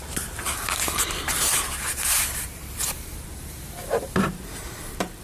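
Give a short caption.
Handling noise from a camera moved around a glass tank.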